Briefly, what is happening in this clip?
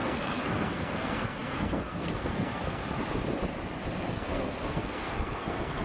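Board wheels rolling fast down rough asphalt, a loud steady rolling noise mixed with wind buffeting the microphone.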